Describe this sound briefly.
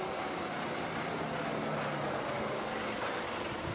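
Construction-site noise.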